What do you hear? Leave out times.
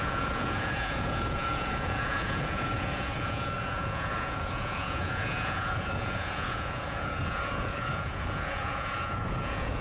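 Twin turbofan engines of an Airbus A300 freighter running steadily at low power as it taxis, with a constant high whine over a rumbling roar.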